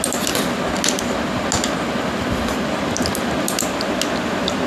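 Computer keyboard and mouse clicks: about a dozen short, sharp clicks at irregular intervals, some in quick pairs, over a faint steady hiss.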